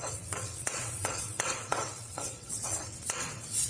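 Steel ladle stirring and scraping chopped onion, garlic and ginger around a kadhai, striking the pan about three times a second, over the hiss of the mixture frying in oil.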